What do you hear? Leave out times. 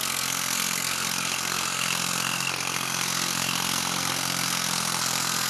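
Farm tractor's diesel engine running steadily as it ploughs through a flooded, muddy paddy field.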